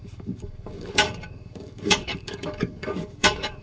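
Kitchen knives cutting through limes and knocking on a wooden cutting board: irregular sharp knocks, a few louder ones among smaller taps.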